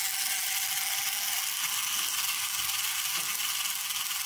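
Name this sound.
toy motor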